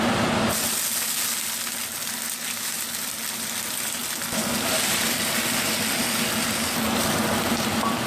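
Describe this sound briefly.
A spoon clinking against a ceramic bowl as a sauce is stirred, including a quick run of taps.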